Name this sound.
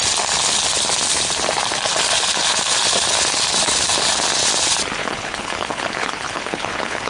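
frying food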